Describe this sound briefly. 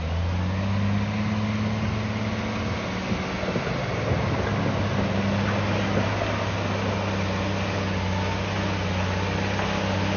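Cat 966H wheel loader's diesel engine working under load, revving up and holding as it pushes rock.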